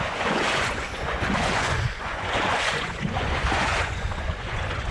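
Water swishing in a steady rhythm, about one swish a second, over a continuous low rumble.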